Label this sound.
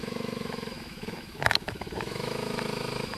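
motorcycle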